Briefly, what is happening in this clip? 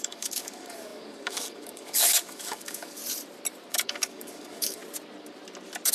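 A cordless drill-driver whirring in about half a dozen short bursts as it drives screws to join cut wooden triangles, with small knocks and clicks of wood and tool being handled between the bursts.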